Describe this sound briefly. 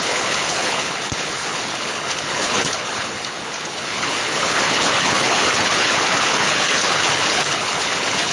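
Heavy rain pouring down in a thunderstorm: a steady, dense hiss of rain on surfaces.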